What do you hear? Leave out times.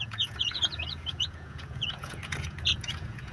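A cage of young chicks peeping steadily, many short high peeps overlapping, with occasional sharp clicks and a low rumble underneath.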